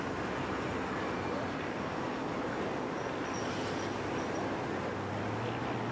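Diesel locomotives passing close by, a steady loud rumble of engines and rail noise, with a low engine drone growing stronger about four and a half seconds in.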